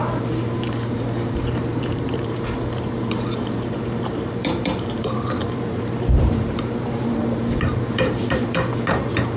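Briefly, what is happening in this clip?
Fork clicking and scraping against a plate while eating.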